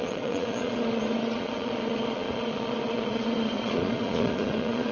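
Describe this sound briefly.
International trash truck with a Heil packer body.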